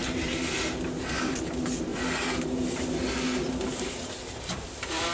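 Running noise inside an Amtrak Superliner passenger car on the move: a steady low hum and rumble from wheels on rail, with hissing rattles that come and go every second or so. A short rising voice-like sound comes in right at the end.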